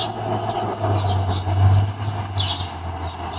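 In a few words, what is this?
house sparrow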